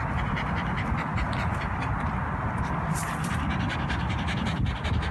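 Shiba Inu panting rapidly and steadily close to the microphone, with a single low thump about five seconds in.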